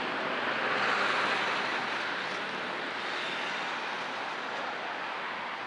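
Steady rumble and hiss of vehicles and site machinery, swelling a little about half a second in, then easing off.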